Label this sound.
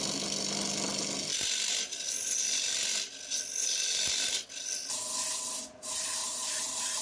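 wood lathe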